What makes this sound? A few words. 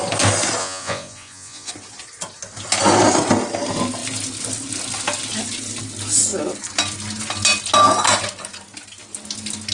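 pouring water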